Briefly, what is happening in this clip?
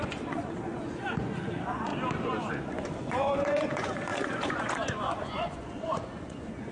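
Voices calling out during a football match.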